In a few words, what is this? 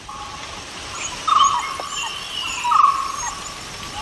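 dhole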